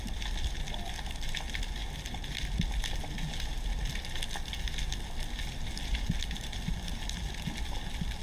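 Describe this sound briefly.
Underwater ambience: a steady crackling of many fine clicks and a high hiss.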